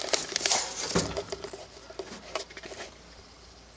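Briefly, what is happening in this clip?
Light handling noise.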